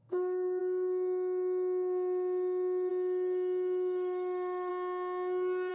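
One loud, long blown note at a single steady pitch, rich in overtones. It starts just after the beginning and is held without wavering.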